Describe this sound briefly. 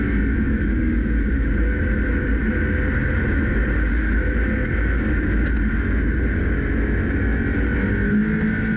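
Grand National stock car's engine under racing load, heard from inside the cockpit: a loud, constant rumble whose pitch rises and falls repeatedly as the driver gets on and off the throttle.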